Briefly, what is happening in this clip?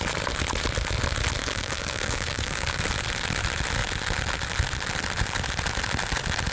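Sped-up ASMR tapping and scratching of fingers and fingernails on a small deck of cards and a folded piece of card: a dense, fast crackle of clicks with no pause.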